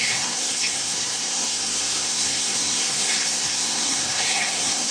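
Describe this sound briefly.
A CNC scroll-cutting machine's router-bit spindle runs at speed, cutting curved shapes through a laminated pine board. It makes a steady whine over a hiss, with a few faint ticks.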